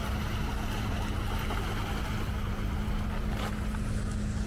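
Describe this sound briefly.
Steady lakeshore ambience: a constant low hum under an even wash of wind and small waves lapping the shore.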